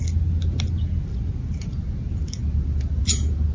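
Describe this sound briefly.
Metal palette knife scraping and clicking against a steel circular saw blade as it spreads thick acrylic paint.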